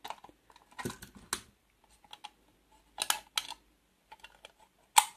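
Light clicks and taps of a diecast metal toy truck being handled: the trailer is unhitched from the tractor cab and turned over in the hand. There are a few scattered clicks, with the sharpest one near the end.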